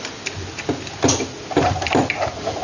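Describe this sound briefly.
Irregular small clicks and taps of hands handling a plastic bulb holder while a wire is fitted into its brass terminal and a screwdriver is set on the terminal screw.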